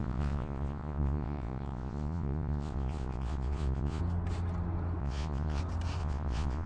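A steady low mechanical hum throughout. From about five and a half seconds in, a handheld spray bottle squirts water in a quick run of short hisses.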